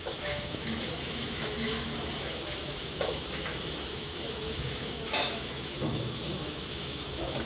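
Steady hissing background noise, with one sharp click about five seconds in.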